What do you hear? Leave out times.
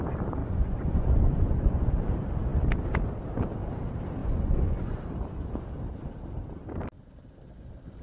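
Wind buffeting a camera microphone aboard a sailing yacht under way, loud and gusty with rapid buffeting.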